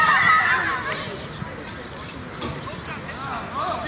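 High-pitched children's voices shouting and calling out during play, loudest in the first second, with more scattered shouts near the end.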